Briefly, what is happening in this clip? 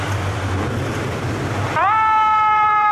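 City street noise and the low rumble of the fire engine's diesel engine as it pulls out.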